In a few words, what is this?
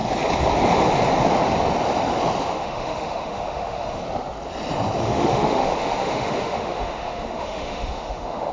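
waves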